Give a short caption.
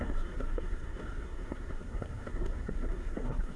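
Fishing boat's engine running steadily with a low rumble. A few short clicks and knocks sound over it.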